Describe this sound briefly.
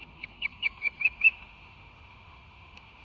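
Osprey calling in quick series of short, high chirps.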